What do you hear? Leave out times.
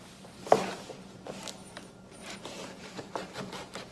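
Steak knife sawing and scraping along the taped seams of a cardboard shipping box: a long run of short, uneven rasping strokes, with a few sharper, louder scrapes.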